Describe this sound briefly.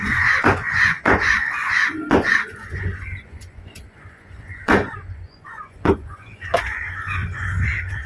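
Meat cleaver chopping a fish on a wooden block: sharp single knocks at irregular intervals. Bursts of harsh bird calls come and go between the chops.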